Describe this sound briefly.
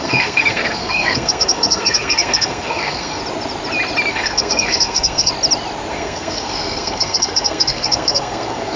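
Savanna wildlife ambience.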